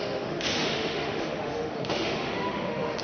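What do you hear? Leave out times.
Hand pelota ball being struck bare-handed and hitting the frontón wall during a rally.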